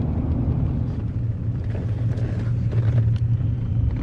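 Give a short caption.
Steady low drone of a car driving at road speed, engine and tyre noise heard from inside the cabin.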